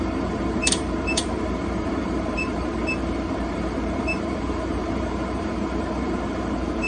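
Keypad buttons on a Silent Knight SK-6808 fire alarm control panel being pressed one at a time. Each press gives a short high beep, about six spread unevenly, and two of them carry a sharper click.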